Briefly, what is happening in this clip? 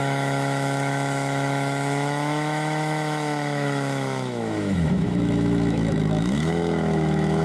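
Portable fire pump engine running steadily.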